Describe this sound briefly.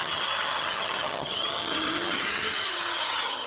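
Corded drill boring a pocket hole through a Kreg pocket-hole jig into a wooden board.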